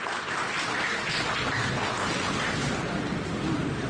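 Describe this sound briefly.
Audience applauding, a steady patter of many hands clapping.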